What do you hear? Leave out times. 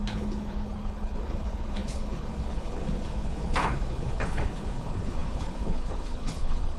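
Tram cabin sound while riding: a steady low rumble with a hum. Scattered sharp knocks and rattles come through it.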